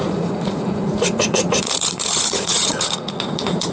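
Small metal parts of a baitcasting reel being handled during disassembly: a few light clicks, then about a second of dense high scraping and rattling in the middle, and several sharp clicks near the end.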